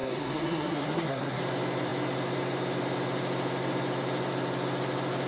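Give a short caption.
AC arc welder humming steadily.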